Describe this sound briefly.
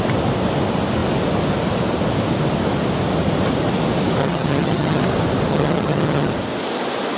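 Surf breaking on a river-mouth bar, a steady wash of waves.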